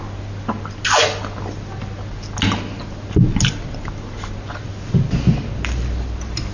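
Close-miked drinking from a glass: a swallow and a short, loud breathy sound about a second in, then the glass set down on a wooden table with a few soft knocks around three seconds in, and small taps and clicks of hands and cutlery near the end.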